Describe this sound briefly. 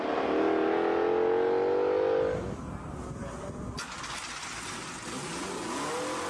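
A red 16-cylinder supercar accelerating hard away.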